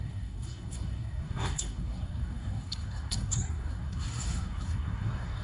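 Small metallic clicks and scrapes of an Allen key working the set screws in a car amplifier's wiring terminal, over a steady low rumble; the sharpest click comes a little under two seconds in.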